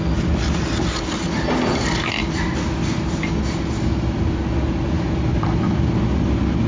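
Steady low background rumble with a constant hum, and a few brief soft rustles about one and a half to two seconds in.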